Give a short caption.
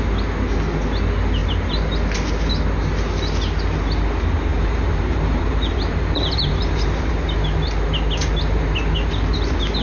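Pigeon squabs peeping: many short, high squeaks in quick runs, over a steady low hum.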